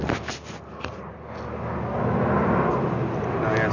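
Handling noise from a phone being swung around: a few knocks and rubs in the first second, then a steady rushing background that grows louder, with a murmured voice near the end.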